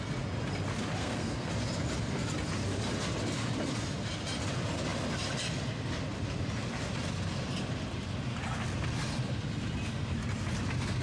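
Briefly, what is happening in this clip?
Double-stack intermodal container train rolling past.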